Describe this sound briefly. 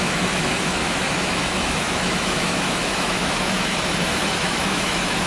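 BR Standard Class 4MT 2-6-0 steam locomotive standing with steam escaping in a steady hiss.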